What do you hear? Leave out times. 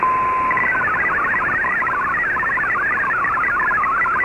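Shortwave Radiogram MFSK64 digital-mode signal from an Icom IC-R8600 receiver: fast warbling data tones hopping between about 1 and 2 kHz, separated by a steady tone near 1 kHz.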